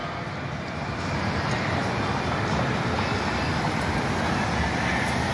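City street traffic: a steady wash of vehicle and tyre noise that grows a little louder about a second in, with a faint slowly rising whine in the second half and a car passing close near the end.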